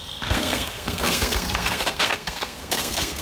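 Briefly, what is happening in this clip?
Bicycle ridden over rough ground.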